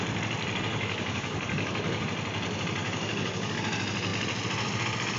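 Kawasaki Ninja sport bike's engine running at low, steady revs as it rides slowly across the lot.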